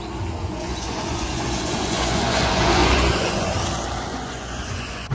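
Motor scooter on the move: its small engine running under tyre and wind noise that swells to a peak about three seconds in and then eases, with an abrupt cut shortly before the end.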